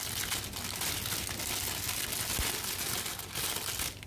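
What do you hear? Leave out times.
Plastic packaging crinkling and rustling as a new washing-machine shock absorber is unwrapped by hand.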